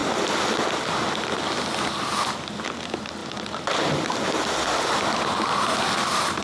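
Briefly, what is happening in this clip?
Rushing, churning water in a ski water-jump landing pool.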